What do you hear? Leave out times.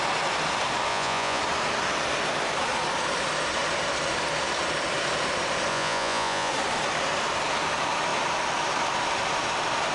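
Steady rushing cockpit noise of a Boeing 737-300 flight deck in cruise at altitude: airflow and air-conditioning hiss at an even level, with a faint steady tone running through it.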